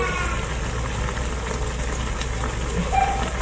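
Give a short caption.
Coconut-milk curry with tofu simmering in a wok, a steady even hiss, as it cooks down to absorb the coconut milk.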